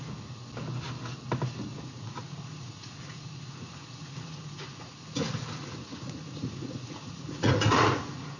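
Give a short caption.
Stainless steel pot and dishes clattering at a kitchen sink as noodles are drained.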